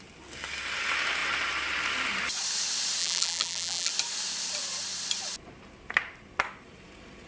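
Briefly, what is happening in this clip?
Vegetables and strips of food sizzling in a small square frying pan while a spatula stirs and scrapes them, with sharp spatula clicks against the pan. The sizzle comes in two long stretches, with clicks and scrapes between.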